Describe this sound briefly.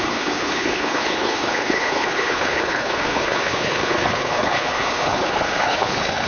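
Eurocopter EC135 helicopter's rotor and twin-turbine engines running steadily as it climbs away after take-off, with a steady high whine above the rotor noise.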